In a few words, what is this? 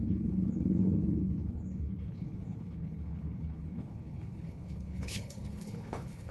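glass bottle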